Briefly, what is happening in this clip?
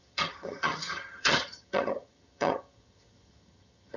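Hard plastic clacks and taps as a Sylvanian Families dollhouse floor panel is set down and fitted into place: about seven separate knocks.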